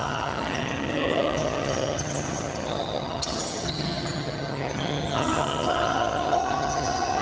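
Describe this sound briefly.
Live futsal play in a large, echoing sports hall. The ball thuds as it is kicked and bounces on the wooden floor, shoes squeak briefly on the court, and players call out indistinctly throughout.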